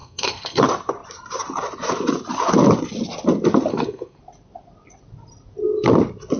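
Box cutter slitting the packing tape on a cardboard box, then the flaps opening and hands sorting through the paper-wrapped chakri spinners inside, with scraping and light clicks. A short gap near the middle, then a louder knock about five and a half seconds in and more handling.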